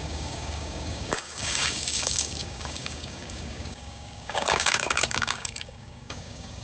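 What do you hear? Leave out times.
A car tyre rolling slowly over small plastic toys and a foil snack packet on concrete, crushing them in a series of separate crackling, crunching breaks, over the car's low steady engine hum.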